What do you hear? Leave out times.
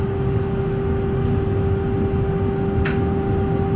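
Valmet-Strömberg MLNRV2 tram heard from inside while running on street track: a steady rumble of wheels on rail.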